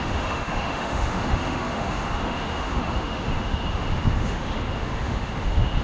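Street ambience beside a multi-lane city boulevard: a steady wash of traffic noise with irregular low rumbling, and a thin steady high-pitched tone throughout.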